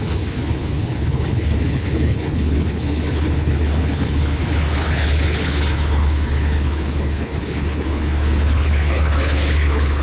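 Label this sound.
train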